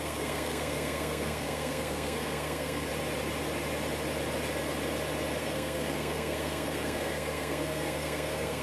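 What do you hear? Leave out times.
Large band sawmill running steadily, its drive giving a low continuous hum under the noise of the blade as a squared timber beam is fed through it and cut lengthwise.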